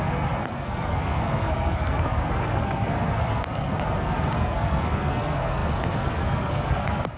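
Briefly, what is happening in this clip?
Steady outdoor background noise, a low rumble under a broad hiss.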